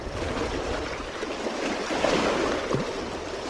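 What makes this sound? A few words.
water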